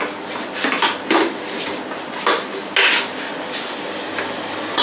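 A handful of short plastic clicks and knocks as the vegetable-cutter lid of a Moulinex Companion food processor is unlocked, turned and lifted on its steel bowl, the sharpest about three seconds in.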